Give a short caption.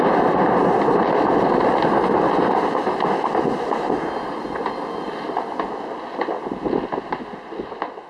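Fireworks display.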